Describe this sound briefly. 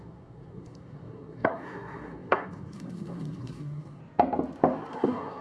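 Painting supplies being set down on a wooden tabletop.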